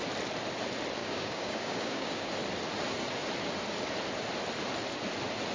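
Steady rushing of whitewater pouring through a rocky mountain-river rapid.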